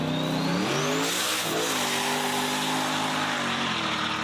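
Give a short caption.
Turbocharged engine at full throttle in a roll race.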